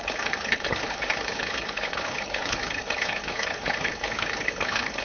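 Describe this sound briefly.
Mercedes OM617 five-cylinder diesel engine idling steadily with a rapid, even clatter. It is warmed up and running on all cylinders, not down a cylinder.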